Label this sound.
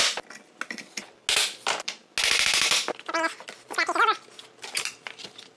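circular saw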